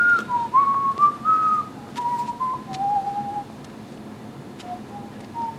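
A person whistling a tune in single, clear notes that step up and down. The tune pauses about two-thirds of the way through, then resumes with a rising run of notes near the end.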